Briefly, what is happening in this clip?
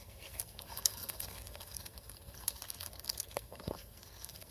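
Wood-shaving bedding rustling and crunching as a small pet rodent digs and burrows through it.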